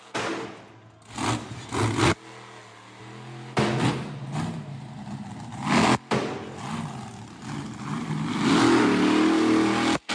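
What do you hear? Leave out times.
Monster truck engine revving hard in repeated swells, rising and falling in pitch. The sound breaks off and jumps abruptly several times.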